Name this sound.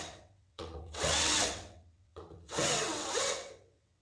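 cordless drill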